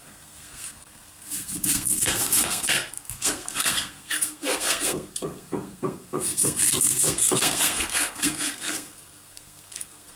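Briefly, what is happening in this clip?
Kitchen knife sawing through a whole Atlantic bonito on a plastic cutting board, cutting it crosswise into steaks through flesh and backbone.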